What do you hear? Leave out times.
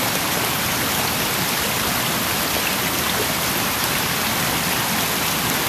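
A Highland river's water running steadily, an even rushing with no breaks or changes.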